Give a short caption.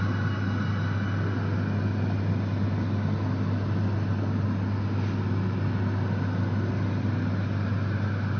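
Steady low hum with an even, rough noise over it from minced beef and tomato sauce cooking in a non-stick frying pan on the stove while it is stirred; it starts and stops abruptly.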